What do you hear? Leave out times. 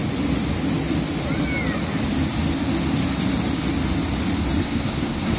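Water of a wall fountain falling in thin streams from the top edge and splashing onto wet paving below: a steady, unbroken splashing hiss.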